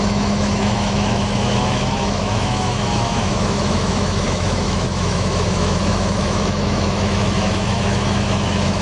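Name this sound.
bulldozer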